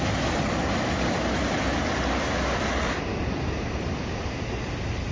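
Small waves of surf washing in and out over the sand in a steady rush, with wind rumbling on the microphone. About three seconds in, the high hiss drops away and the rush goes duller and a little quieter.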